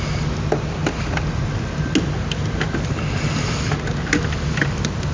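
A handful of sharp clicks and knocks as a BMW DME engine control module is worked loose from its housing, the loudest about two seconds in, over a steady low hum.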